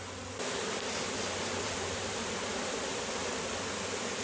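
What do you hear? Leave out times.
Honeybee swarm buzzing as it is hived into a box.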